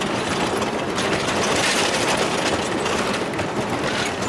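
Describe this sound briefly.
Car cabin noise while driving over a rough, patched concrete-slab road: loud, steady tyre and road rumble with rattling.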